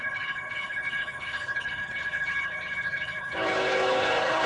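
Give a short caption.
BNSF diesel freight locomotive's multi-chime air horn sounding: a long blast, a short one and another long one, the grade-crossing signal.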